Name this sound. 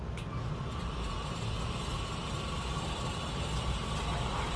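target carrier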